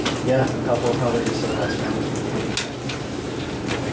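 Low murmured voices and paper handling in a meeting room, with a sharp tap a little under three seconds in.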